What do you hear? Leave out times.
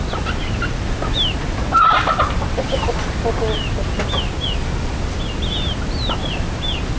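Chickens calling.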